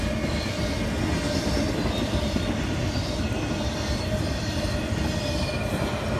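Intermodal freight train rolling past, flatcars loaded with semi-trailers, its steel wheels rumbling on the rails. A steady tone runs through the noise, and the sound eases slightly near the end.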